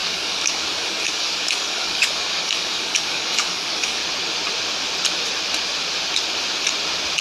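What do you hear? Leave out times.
Eating sounds from a person eating rice by hand.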